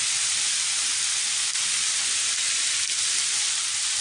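Sliced pork, onion and eggplant sizzling steadily in a frying pan.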